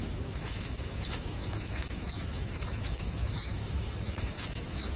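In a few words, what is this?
knitting needles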